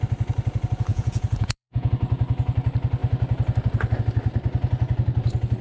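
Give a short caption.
Motorcycle engine running steadily while the bike is ridden over a rough, rocky dirt track.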